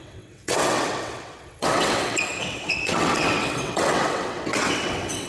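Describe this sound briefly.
Badminton rally.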